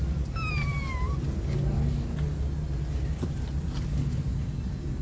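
A kitten mewing: one high, thin call that falls in pitch about half a second in, with a fainter mew just before. A steady low rumble runs underneath.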